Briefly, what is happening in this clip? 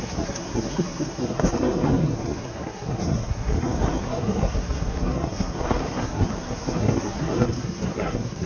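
Wind buffeting the microphone in uneven gusts, over the wash of small waves running up the beach.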